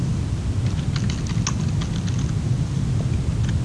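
Computer keyboard keystrokes, a quick run of light taps starting about a second in and lasting about two seconds, as a short phrase is typed.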